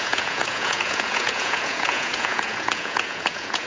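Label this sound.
applause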